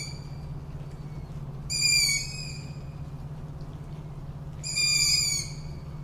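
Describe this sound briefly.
Tawny owl calling.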